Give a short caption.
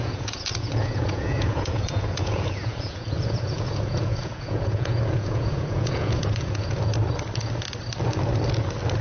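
Wood campfire crackling, with frequent sharp pops and snaps over a low, steady rumble. Birds call faintly in the background.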